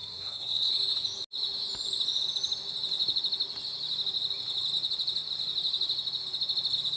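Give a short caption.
A loud, steady, high-pitched insect drone with a fast pulse, carrying on without a break.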